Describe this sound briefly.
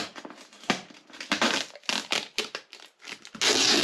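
A box and its packaging being opened by hand.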